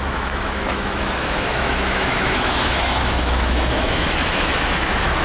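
A passing road vehicle's rushing noise swells and eases, over a low rumble of wind on the microphone.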